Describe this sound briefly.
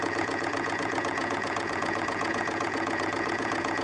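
A 3-inch scale Case steam traction engine runs at a steady pace while being driven, making a continuous, fast, even mechanical beat from its engine and gearing.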